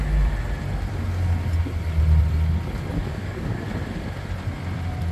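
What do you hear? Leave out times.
Vehicle engine running: a low, steady rumble that swells and eases a few times.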